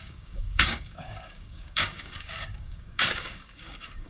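A steel shovel cutting and scraping into a pile of hand-mixed wet concrete, a short sharp scrape about every second and a quarter as the mix is turned.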